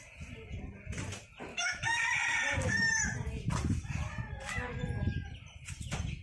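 A rooster crowing once, about one and a half seconds in, lasting about a second and a half.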